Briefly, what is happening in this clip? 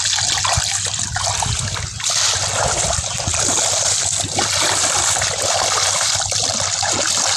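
Water splashing and trickling as a woven bamboo scoop trap is pushed through shallow pond water and lifted, water draining through its mesh.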